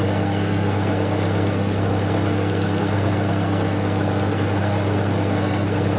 20x12x29 - Microwave Perc 01
The sound of opening microwave door, putting a cup into the microwave, turning it on, beeping when finished, opening door, then removing cup and then closing door